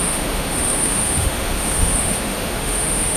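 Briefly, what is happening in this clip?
An insect stridulating: a steady, high-pitched buzz in long trains broken by short gaps.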